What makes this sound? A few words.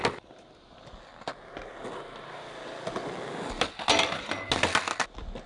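skateboard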